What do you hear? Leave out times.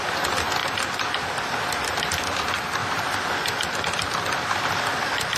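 Model railroad freight cars rolling past on the track: a steady rolling rumble with repeated sharp clicks, often in quick pairs, as the wheels cross rail joints.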